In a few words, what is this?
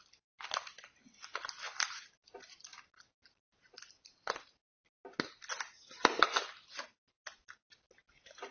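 paper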